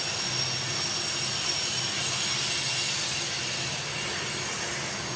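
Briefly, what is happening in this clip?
Loaded coal hopper cars of a long freight train rolling past on a curve, their steel wheels squealing against the rails over the steady rumble of wheels on track.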